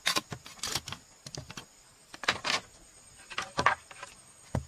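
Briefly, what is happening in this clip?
A knife cutting and splitting bamboo by hand.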